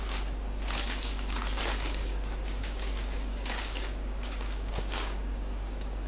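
Plastic bag crinkling and rustling in short irregular rustles as a shock absorber is slid out of it, over a steady low hum.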